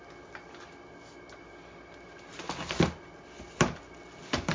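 Handling noises: items being moved and set down, a few short knocks and rustles starting about two and a half seconds in, the sharpest knock a little before four seconds and two more near the end.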